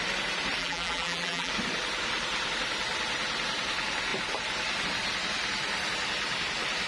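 Band sawmill running steadily: a constant machine whir with no breaks or changes.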